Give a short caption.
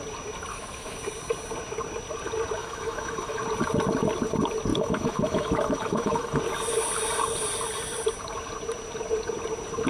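Scuba divers breathing underwater through open-circuit regulators.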